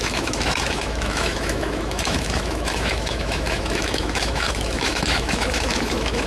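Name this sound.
twigs crackling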